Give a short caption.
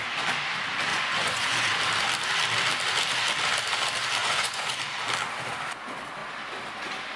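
00 gauge model trains running on the layout's track, a continuous rolling noise of small motors and wheels on rail.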